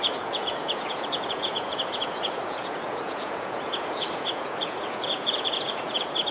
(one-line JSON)
{"title": "Gotska Sandön, Sweden - Warblers on Electricity Wires", "date": "2016-10-20 09:00:00", "description": "A set of recordings made in one autumn morning during a work stay in the northwest coast of the uninhabited island of Gotska Sandön, to the east of Gotland, Sweden. Recorded with a Sanken CSS-5, Sound devices 442 + Zoom H4n.\nMost of the tracks are raw with slight level and EQ corrective adjustments, while a few others have extra little processing.", "latitude": "58.39", "longitude": "19.19", "altitude": "17", "timezone": "Europe/Stockholm"}